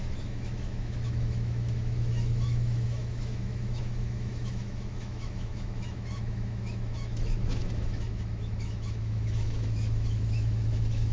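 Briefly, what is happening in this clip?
Cab interior sound of a Mercedes-Benz Actros MP1 2643 truck on the move: the diesel engine's steady drone with road rumble.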